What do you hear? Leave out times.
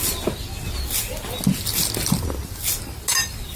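Hand mixing flour and water in a bowl, with a few scattered sharp clinks.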